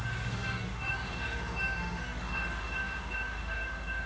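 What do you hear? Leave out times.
Railroad crossing warning bell ringing rapidly and steadily as the flashers work and the gate arm lowers, over the low rumble of an approaching freight train that grows louder.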